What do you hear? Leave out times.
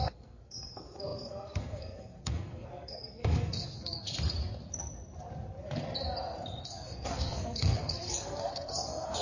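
Basketball bouncing on a hardwood gym floor during play, amid indistinct shouts and voices from players and spectators.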